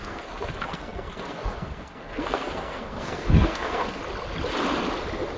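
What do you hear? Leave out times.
Wind buffeting the microphone over choppy lake water lapping close by.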